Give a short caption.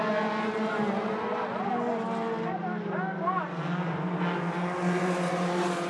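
Several four-cylinder compact stock cars racing on a short oval. Their engines run together at changing revs, with layered engine notes rising and falling as the pack goes round.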